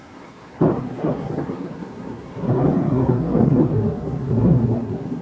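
Thunder: a sharp crack about half a second in, followed by a rolling rumble that swells a couple of seconds later and slowly fades.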